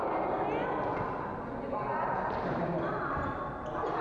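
Badminton rally: a few sharp racket strikes on the shuttlecock, over the chatter of onlookers' voices in a large hall.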